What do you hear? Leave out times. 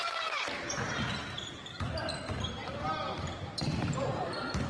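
Game sounds in a school gymnasium: a basketball bouncing on the hardwood floor, spectators' voices, and several stretches of high, sharp squeaks from players' sneakers on the court, all echoing in the hall.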